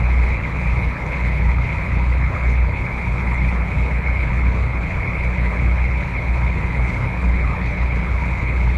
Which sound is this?
Soundscapes > Nature
Frogs & generators 02/05/2024
Sound of frogs and generators , power down in the town
night, frogs, generators